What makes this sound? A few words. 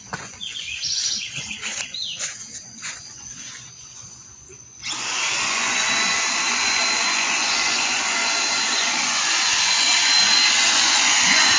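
paint sprayer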